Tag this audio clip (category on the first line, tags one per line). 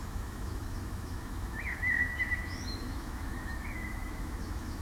Soundscapes > Nature
alice-holt-forest
natural-soundscape
phenological-recording